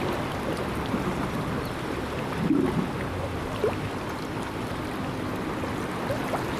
椰油村, Koto island - Sound tide
Small port, Sound tide
Zoom H2n MS +XY